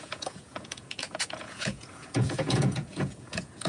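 Card stock and a magnet handled on a stamping platform: a run of small clicks and taps, with a sharp click just under two seconds in and a duller knock soon after.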